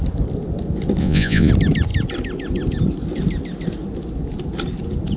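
A small songbird gives a rapid twittering run of downslurred chirps for about two seconds, starting about a second in, then a few scattered chirps. Low wind rumble on the microphone and light taps run underneath.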